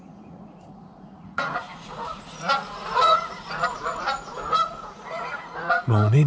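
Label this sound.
waterfowl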